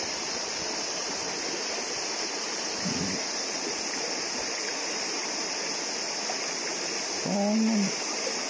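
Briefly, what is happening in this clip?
River water rushing steadily through a riffle.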